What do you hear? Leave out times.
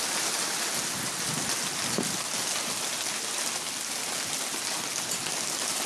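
Hail falling steadily, a dense hiss of many small pellets striking grass, paving and wooden picnic tables.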